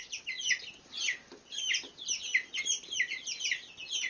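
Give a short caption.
A brood of chicks and ducklings peeping nonstop.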